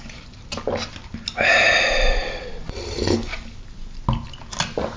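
Slurping hot yukgaejang broth from a cup-noodle bowl, the loudest slurp lasting about a second and a half from about one and a half seconds in, with small mouth clicks around it. A short knock comes a little after four seconds.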